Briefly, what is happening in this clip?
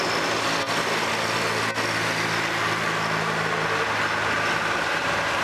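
Diesel tractor engines running as a line of tractors drives past one after another, the engine pitches shifting as each comes and goes, over a steady hiss of tyres on the wet road.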